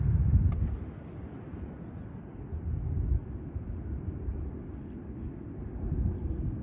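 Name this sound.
wind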